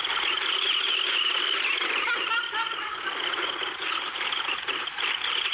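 Remote-control toy monster truck driving at speed, a steady noise from its small motor and wheels.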